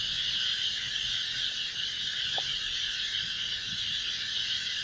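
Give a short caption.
Steady, high-pitched chorus of insects droning.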